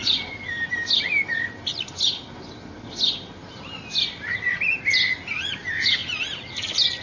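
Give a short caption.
Small garden songbirds chirping and twittering, many short sharp calls in quick succession mixed with warbling phrases.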